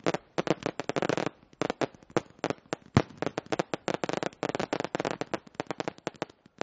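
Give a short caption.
Fireworks display firing: aerial shells and ground-launched comets go off in a dense, rapid run of overlapping bangs, with a few brief lulls.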